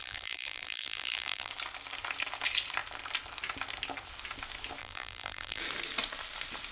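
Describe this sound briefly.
Eggs frying in a pan, a steady crackling sizzle.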